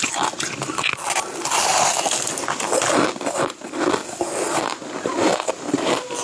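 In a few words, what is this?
ice chewing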